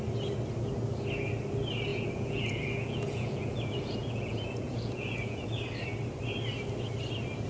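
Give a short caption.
Birds chirping continuously over a steady low rumble.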